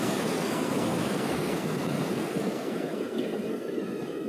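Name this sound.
river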